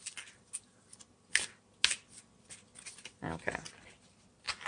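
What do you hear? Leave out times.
Large oracle cards being shuffled by hand, held upright: irregular crisp snaps and clicks of card edges striking one another.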